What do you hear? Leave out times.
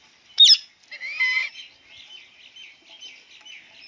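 Parrots squawking.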